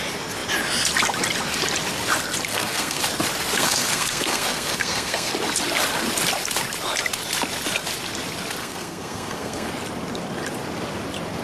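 Water running and splashing steadily, with many small, sharp splashes scattered through it.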